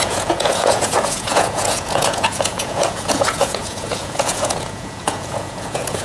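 Hands handling cardboard and paper strips: irregular small taps, clicks and rustles, thinning out near the end.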